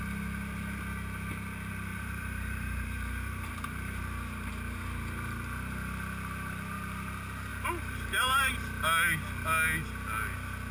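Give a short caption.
ATV engine running steadily as the quad is ridden over a rough, muddy trail.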